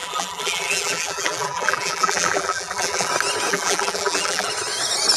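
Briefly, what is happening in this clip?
The small 260 electric motor and gearbox of an RC scale crawler whining as it drives, coming and going in bursts with short pauses as the throttle is worked.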